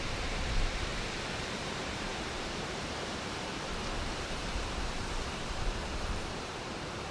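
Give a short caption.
Wind blowing through the trees as a steady rushing hiss.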